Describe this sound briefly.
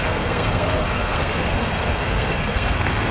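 Fountain water splashing steadily into a stone basin, an unbroken rushing and spattering with no pauses.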